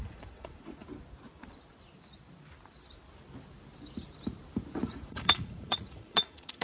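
Sharp metal-on-stone taps from a mason's tool, about eight in quick, uneven succession over the last two seconds, several with a brief ringing note. Fainter low knocks come before them.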